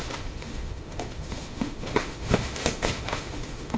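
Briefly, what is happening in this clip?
A parcel's plastic shipping wrap being cut, torn and peeled back by hand.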